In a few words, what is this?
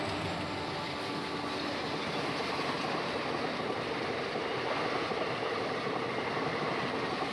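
train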